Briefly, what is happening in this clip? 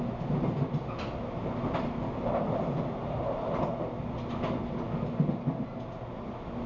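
JNR 183/189-series electric multiple unit running at speed, heard from the vestibule deck: a steady traction-motor whine over the rumble of wheels on track, with scattered rail-joint clicks.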